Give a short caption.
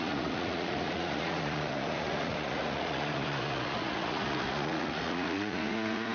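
Yamaha Tmax maxi-scooter's parallel-twin engine running under way, with steady wind rush on the microphone.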